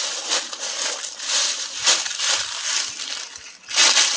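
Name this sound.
footsteps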